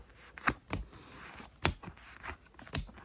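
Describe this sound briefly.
Pokémon trading cards being flipped through one at a time by hand.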